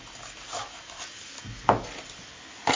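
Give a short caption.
Hands handling a cardboard trading-card box and its contents on a tabletop: a few scattered knocks, taps and rustles.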